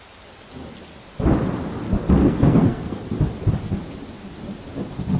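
Steady rain begins just after the start. About a second in, a loud thunderclap breaks in and rolls on as repeated rumbles over the rain.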